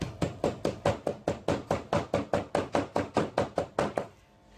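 Rapid, even chopping taps on a hard surface, about six a second, as Hot Fries are chopped down into a fine powder. The taps stop a little after four seconds in.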